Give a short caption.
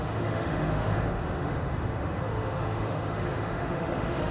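Heavy rotator wrecker's diesel engine running steadily, powering the boom hydraulics as its winch lines lift a loaded trailer.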